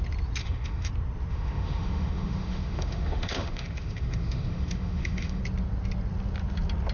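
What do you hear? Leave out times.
A steady low rumble runs under scattered sharp clicks and metallic clinks as heavy service cables are handled and fed toward the main breaker's lugs.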